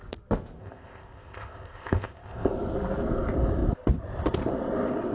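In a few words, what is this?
scooter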